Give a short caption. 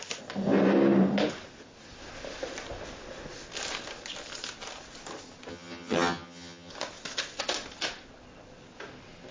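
Household handling sounds in a small room.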